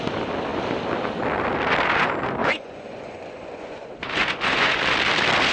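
Airflow from flight rushing over a paraglider pilot's camera microphone, buffeting and gusting. It drops quieter about two and a half seconds in, then surges loud again about a second later.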